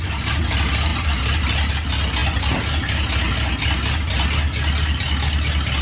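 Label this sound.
car engine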